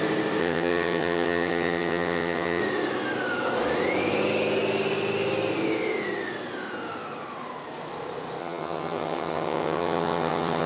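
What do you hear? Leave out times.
2007 Mack CHN613 truck's diesel engine idling.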